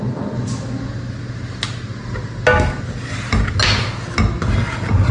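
A few sharp clinks and knocks of kitchen utensils against a steel saucepan, a small bowl tapped as cardamom powder is tipped into the milk and a ladle stirring, with duller thuds in the second half, over a steady low hum.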